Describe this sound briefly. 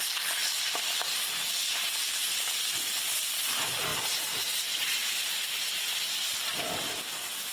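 T-bone steak sizzling in hot oil in a cast-iron pan over a wood fire, a steady high frying hiss with scattered pops.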